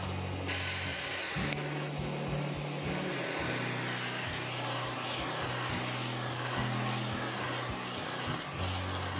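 Hand-held gas torch flame hissing steadily while it heats a spun brass disc to anneal it, softening the work-hardened metal.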